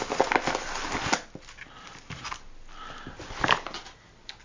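A padded mailer envelope and plastic-wrapped penny rolls rustling and crinkling as the rolls are pulled out, with a few light knocks from handling, the sharpest near the end.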